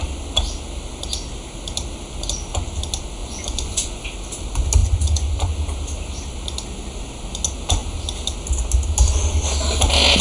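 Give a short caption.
Computer keyboard keys and mouse buttons clicking in scattered, irregular taps while someone types and clicks through settings, over a low steady hum.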